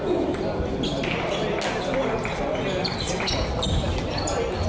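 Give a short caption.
Table tennis balls clicking off bats and tables in a large, echoing hall, over a steady murmur of voices.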